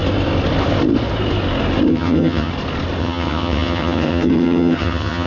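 Off-road dirt bike engine running continuously under the rider during a harescramble. It surges louder in short bursts several times, the longest about four and a half seconds in.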